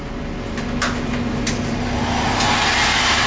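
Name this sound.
hair dryer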